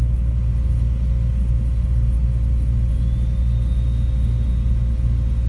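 Steady low background rumble with a faint constant hum, unbroken by any distinct louder event.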